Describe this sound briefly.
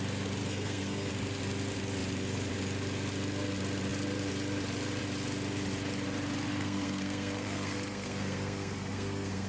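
Small gasoline engine of a walk-behind rotary lawn mower running steadily while mowing grass.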